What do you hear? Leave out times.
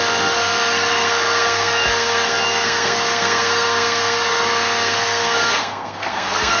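Handheld hair dryer running, a steady rushing hiss with a motor whine, blowing warm air over a thawed feeder mouse.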